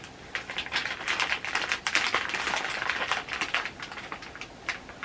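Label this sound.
candy wrapper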